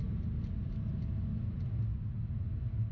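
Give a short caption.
Cabin noise of a Bombardier CRJ-200 regional jet on its takeoff roll and liftoff: a loud, steady rumble from the runway and its two rear-mounted General Electric CF34 turbofans at takeoff thrust.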